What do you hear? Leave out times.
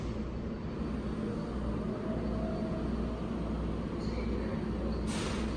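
R188 subway train standing in the station with its doors open, its onboard equipment giving a steady low hum.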